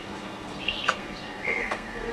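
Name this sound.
laptop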